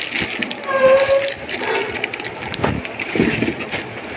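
Plastic wrapping and cardboard crinkling and rustling as a packed unit is handled and pulled from its box, with a short pitched squeak-like sound about a second in.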